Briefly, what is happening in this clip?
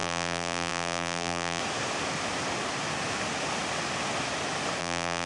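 River rapids rushing and cascading over and between boulders: a loud, steady rush of white water that holds an even level throughout.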